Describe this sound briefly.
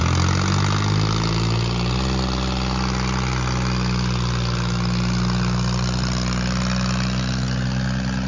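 Diesel engines of two tractors, a Kubota MU5501 and a John Deere 5050, revving up to high, steady revs under full load as they pull against each other on a chain in a tug-of-war.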